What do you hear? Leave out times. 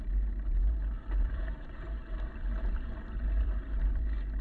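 Wind buffeting the microphone of a camera riding on a moving vehicle.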